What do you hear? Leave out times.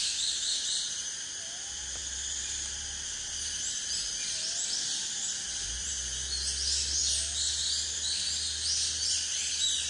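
Steady, high-pitched insect chorus of forest ambience.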